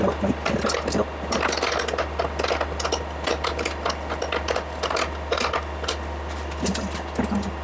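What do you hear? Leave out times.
Ratcheting wrench clicking in quick runs as the adjusting nuts on a power frunk latch module are tightened and loosened, with clinks of metal hand tools between the runs.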